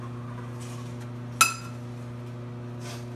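Metal kitchenware clinking once, sharply, about one and a half seconds in, with a short ring. A steady low hum runs underneath.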